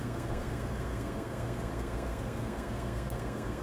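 A faint, regular ticking over a steady low hum, with one sharper metal click about three seconds in as a small screwdriver works at a stuck hairspring collet.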